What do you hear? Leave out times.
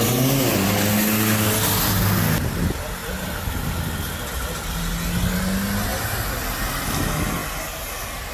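Sports car engines accelerating through a city intersection, the revs climbing and stepping back down between gear changes.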